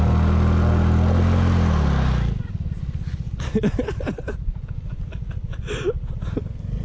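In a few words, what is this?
scooter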